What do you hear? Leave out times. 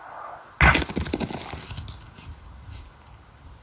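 Pétanque boules shot in quick succession.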